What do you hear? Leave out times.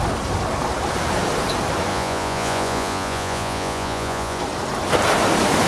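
Ocean surf: a steady wash of waves.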